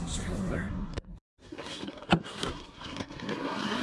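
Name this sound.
pickup truck, paper bags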